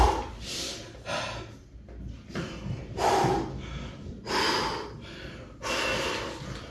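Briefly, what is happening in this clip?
A man breathing hard and snorting, winded from a long set of weighted pull-ups and burpees.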